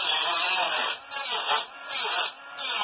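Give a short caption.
Small angle grinder cutting through sheet steel along a scribed outline.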